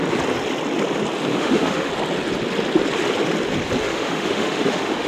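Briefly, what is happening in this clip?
Small mountain trout stream running high and fast after heavy rain, its water rushing steadily over rocks and riffles.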